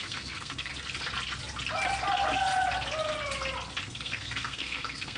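Chopped garlic, shallot and chili scraped with a knife off a wooden cutting board into a pot of liquid sauce, with small clicks and patters over a steady watery hiss. A faint voice rises briefly about one and a half seconds in.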